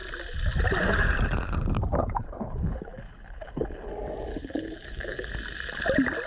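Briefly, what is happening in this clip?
Muffled underwater sound picked up by a submerged camera: irregular swells of water sloshing and gurgling. A higher whining hum fades in and out several times.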